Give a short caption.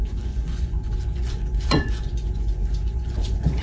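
A plastic spoon stirring a thick chili-flake seasoning in a glass bowl, clinking and scraping against the glass with a run of short, sharp knocks.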